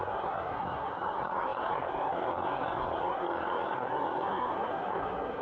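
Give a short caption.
Steady rushing noise on board a tour boat: the boat's engine hum with water and wind, and faint passengers' voices underneath.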